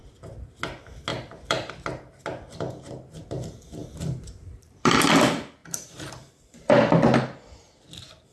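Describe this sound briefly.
Screwdriver working the terminal screws of a diode rectifier assembly on an aluminium heatsink: a run of small metal clicks and ticks.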